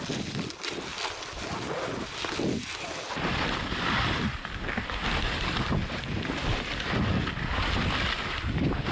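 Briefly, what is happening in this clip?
Skis scraping and swishing over packed snow in a string of quick turns, a swish with each turn, with wind rumbling on the camera's microphone.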